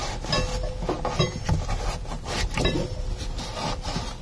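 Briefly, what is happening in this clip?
A cloth rag rubbing and wiping acid residue off the top of a flooded lead-acid battery, with faint scattered clicks and knocks.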